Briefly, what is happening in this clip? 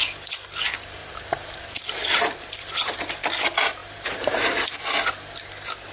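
Spoon scraping and crunching through packed freezer frost: a dense run of crisp, gritty crunches and crackles with short pauses, over a faint low steady hum.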